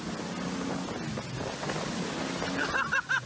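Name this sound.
boat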